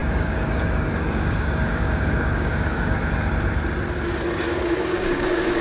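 Wood lathe running with a resin-and-burl bowl blank spinning, a quiet steady hum that grows a little louder near the end.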